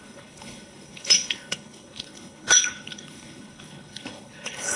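Cutlery clinking against dishes during a meal: two sharp ringing clinks about a second and a half apart, a few faint ticks, and a soft swell of noise near the end.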